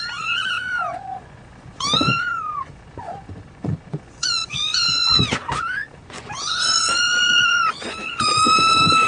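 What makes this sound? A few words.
kitten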